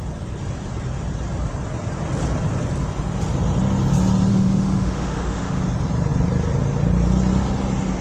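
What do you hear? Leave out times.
Steady low engine and road hum of a car creeping in slow city traffic, heard from inside the car.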